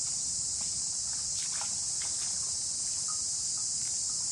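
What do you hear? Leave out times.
A steady, high-pitched chorus of insects buzzing.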